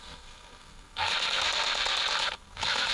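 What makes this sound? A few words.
airsoft rifle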